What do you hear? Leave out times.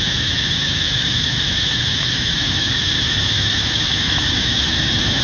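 Steady, unbroken insect drone, a high-pitched chorus of cicadas or crickets, over a low steady rumble.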